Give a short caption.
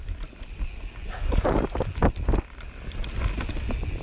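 Mountain bike riding fast down dirt singletrack: a constant low rumble of wind on the camera's microphone and tyres on the ground, with many sharp knocks and rattles from the bike jolting over bumps and roots.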